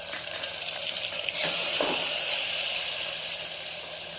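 Onions frying in hot mustard oil in an aluminium pressure cooker; about a second in, wet ginger-garlic paste goes into the oil and the sizzle jumps to a loud hiss, then eases off a little as it is stirred in.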